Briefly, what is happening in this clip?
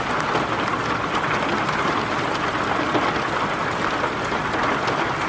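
Steady, faint rain falling, an even patter with an occasional single drop ticking a little louder.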